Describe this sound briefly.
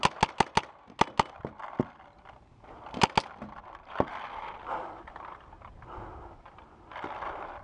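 Paintball markers firing sharp pops in quick runs of two to five shots, repeated through the whole stretch, with paintballs smacking against the wooden bunkers.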